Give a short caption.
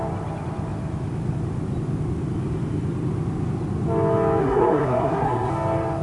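Locomotive air horn of an approaching train sounding a chord for the grade crossing.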